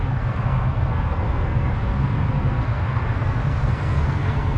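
Lifted Ford F-150 pickup running, a steady low rumble with no change in level.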